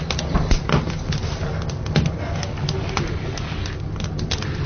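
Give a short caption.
Wood fire crackling, with irregular sharp pops from the burning logs over a low steady rumble.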